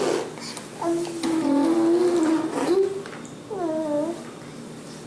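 A baby babbling: a short breathy burst at the start, then a long held vocal sound and, about three and a half seconds in, a short swooping call.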